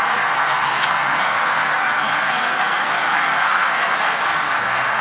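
Steady hiss-like background noise with faint, brief chirps scattered through it.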